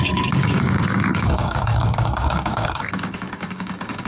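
Many marbles rolling and clattering along grooved wooden tracks: a dense run of rapid clicks and rumble that changes abruptly a few times.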